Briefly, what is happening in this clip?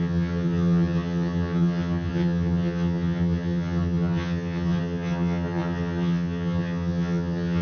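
Side-by-side UTV engine running steadily under load as the machine crawls over a rocky, wet trail, with scattered knocks and rattles from the vehicle jolting over stones.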